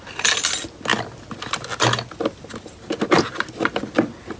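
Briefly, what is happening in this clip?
Sharp metal clicks and clinks of a padlock being taken apart, as the key and shim are worked in an Abus 72/40 padlock to free its cylinder core.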